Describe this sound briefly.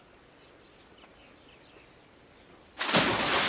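Birds chirping faintly over a quiet outdoor background.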